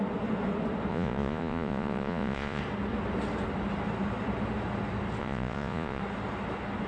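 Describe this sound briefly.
Tokyo Metro 16000 series subway train running through a tunnel, heard from inside the front cab.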